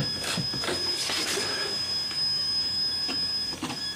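Model railway locomotive moving slowly onto the turntable bridge. Its motor gives a steady high whine, and the wheels click regularly over the track for the first second and a half. The whine stops about three and a half seconds in as the locomotive halts.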